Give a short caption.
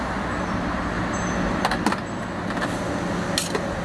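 A metal utensil clicking rapidly against the inside of a stainless steel pitcher as a mixture is stirred.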